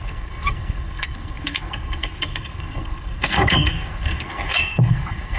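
Handling noises in a fishing boat while a landed channel catfish is held and unhooked: scattered small clicks and rattles, a louder cluster of clicks about three seconds in, a dull thump about four and a half seconds in and a sharp click near the end.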